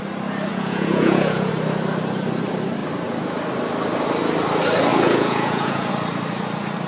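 Motor vehicles passing at a distance, twice: each one swells up and fades away over a couple of seconds, the first about a second in and the second about four and a half seconds in, over a steady low hum.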